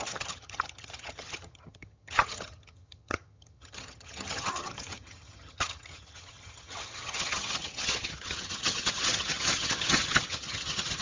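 Plastic wrapper crinkling as it is handled and pulled open by hand, with a few sharp clicks; the crinkling becomes denser and steadier over the last four seconds or so.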